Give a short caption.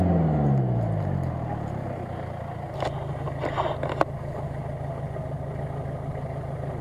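A Jeep-style off-road 4x4's engine revving hard in three rising-and-falling surges, with a steadier drone between, as the vehicle strains under load through a deep mud-and-water hole and climbs out.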